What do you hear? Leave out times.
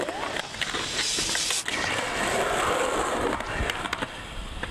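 Skateboard wheels rolling over rough pavement, with repeated sharp clacks of the board and trucks as the skater rides onto a concrete quarter pipe.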